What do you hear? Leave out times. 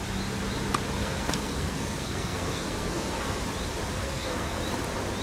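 Steady wind noise on the microphone outdoors.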